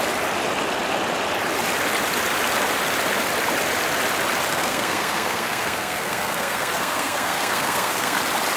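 Small mountain stream running fast over rocks, close to the water: a steady, even rush with no breaks.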